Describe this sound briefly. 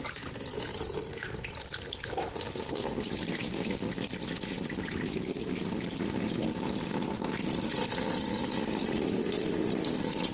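Green coolant pouring in a thin stream from the engine's coolant drain screw into a drain pan.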